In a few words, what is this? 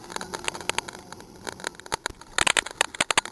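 RC truck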